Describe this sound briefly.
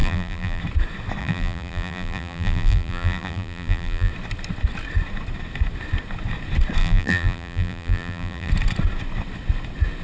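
Rumbling wind buffeting and handling noise on a body-worn camera's microphone while riding a bicycle, with frequent small, irregular low thumps.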